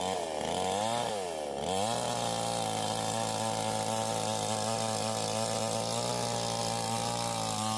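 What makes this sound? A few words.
chainsaw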